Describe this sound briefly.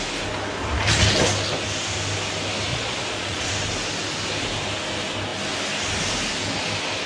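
Canister vacuum cleaner running steadily with a low motor hum as its nozzle is pushed over a hardwood floor.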